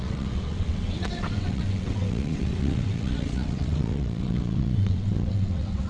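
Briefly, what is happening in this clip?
Busy parking-lot street ambience: a steady low hum of vehicle engines and traffic, with scattered voices of people nearby.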